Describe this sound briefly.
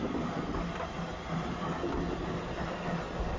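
A slow steam-hauled train moving along the platform: a passenger coach's wheels running on the rails, with steam hissing from the Peckett 0-4-0 tank locomotive at its head.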